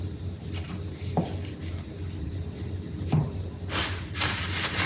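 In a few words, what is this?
room tone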